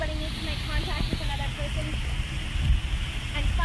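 Steady wash of surf with wind rumbling on the microphone, and people's voices talking faintly now and then.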